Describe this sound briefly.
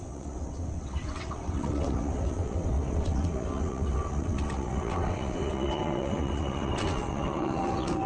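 Dog pawing and splashing in the water of a shallow plastic wading pool.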